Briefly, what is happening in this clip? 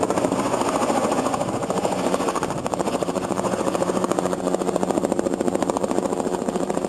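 Bell 206 JetRanger helicopter flying low: the beat of its two-blade main rotor over the whine of its Allison 250 turboshaft engine.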